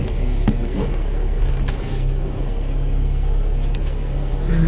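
Steady low hum of a moving bus's engine and road noise, heard from inside the cabin, with a single sharp click about half a second in.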